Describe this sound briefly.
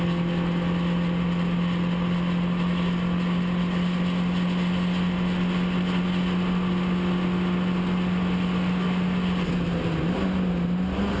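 Abarth 500 Trofeo race car's turbocharged four-cylinder engine heard from inside the cockpit at racing speed.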